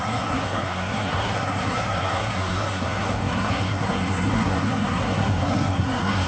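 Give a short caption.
Helicopters, among them a Robinson R44, running on the ground: a steady engine noise with a thin whine.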